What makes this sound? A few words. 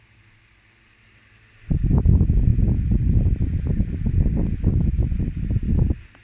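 microphone noise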